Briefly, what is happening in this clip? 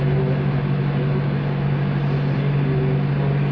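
Steady low hum with an even hiss over it, unchanging throughout: constant machine or electrical background noise in the room.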